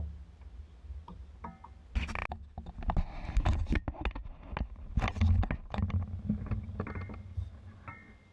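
Knocks, bumps and clatter of handling in a kayak as a largemouth bass is lifted off a plastic measuring board and lowered into the water for release. It is loudest in a busy stretch through the middle, then settles to a few lighter knocks.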